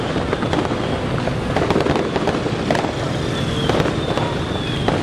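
New Year's fireworks and firecrackers going off in irregular sharp cracks over a steady din of a crowded street packed with motorcycles, with a couple of short falling whistles in the second half. The sound cuts out for an instant just before the end.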